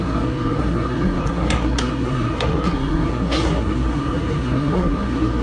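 Steady ventilation hum with a low rumble and two steady tones, one lower and one higher, and a few faint light clicks as a pencil and metal dividers are handled on the desk.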